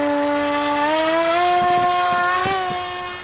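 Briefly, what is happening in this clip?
Electric motor and propeller of a foam delta-wing RC plane whining under throttle.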